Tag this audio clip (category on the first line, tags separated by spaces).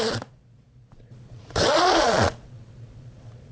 Sound effects > Objects / House appliances
coat jacket pants tent unzip zip zipper